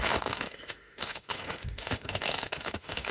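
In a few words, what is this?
booster pack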